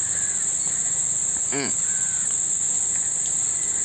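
Insects, likely crickets, keeping up a steady high-pitched drone. A brief voice sounds once, a little under two seconds in.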